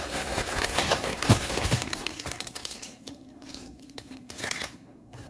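Small plastic packaging bag crinkling as it is picked up and handled, busiest in the first half and then dying down to faint, sparse handling noise.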